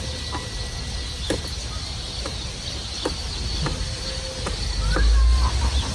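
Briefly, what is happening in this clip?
Birds calling in short chirps.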